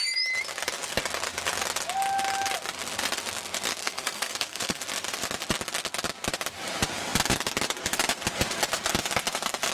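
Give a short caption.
Consumer fireworks in a finale.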